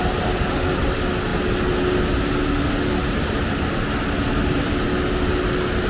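Steady rushing noise of a large waterfall cascading down rock, even and unbroken.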